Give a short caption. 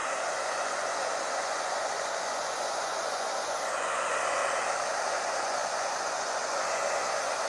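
Hair dryer running on its low, no-heat setting: a steady rushing blow of air whose tone shifts a few times as the dryer is moved.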